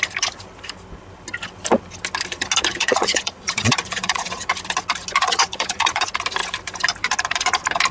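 Metal spoon stirring a marinade in a small stainless steel bowl, clinking against the bowl in a run of quick, light clicks. There is a louder knock about one and a half seconds in.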